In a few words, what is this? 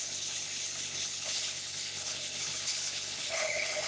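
air tool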